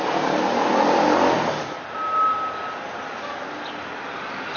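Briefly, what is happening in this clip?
City traffic and streetcars.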